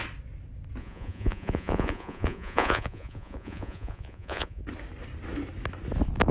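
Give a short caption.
Rustling and knocking handling noise as a phone is jostled against fabric, with soft footsteps in socks.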